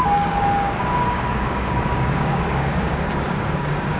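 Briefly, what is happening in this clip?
Traffic on a multi-lane highway: a steady rumble of passing engines and tyres.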